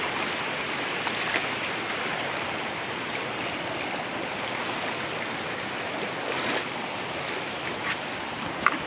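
Shallow stream rushing and gurgling over rocks, a steady wash of water sound. A sharp click comes shortly before the sound cuts off suddenly near the end.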